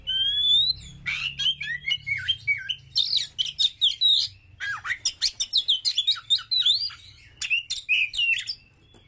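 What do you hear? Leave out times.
Oriental magpie-robin (kacer) singing loudly.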